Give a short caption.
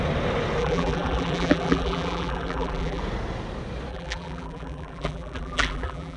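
Steady road traffic noise from passing vehicles.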